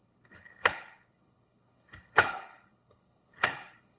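Chef's knife chopping a pepper on a wooden cutting board: three separate cuts, each a sharp knock on the board with a short scraping tail, spaced well over a second apart.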